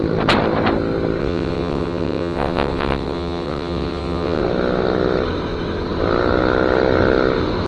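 Single-cylinder Yamaha NMAX scooter engine running while riding, with steady road and wind noise. A sharp knock comes under half a second in and a quick cluster of knocks around two and a half seconds in. The engine note swells twice in the second half.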